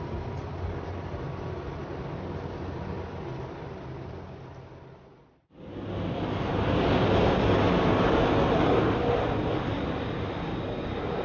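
A sound fades out about five and a half seconds in. Then an F-35B jet starts up loud and sudden, taking off from the carrier's ski-jump: a rush of jet noise that peaks within a couple of seconds and slowly eases off as the aircraft climbs away.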